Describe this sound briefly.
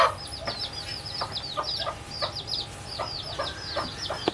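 Chicks peeping constantly in short, high, falling notes, with a hen clucking low in between.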